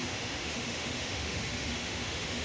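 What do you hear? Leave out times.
Steady low rumble of distant jet airliner engines across an airfield.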